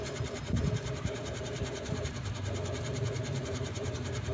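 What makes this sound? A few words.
hum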